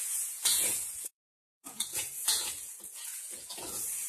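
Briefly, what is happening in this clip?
A utensil clattering and scraping against a stainless steel wok while noodles are stir-fried over high heat, over a sizzle.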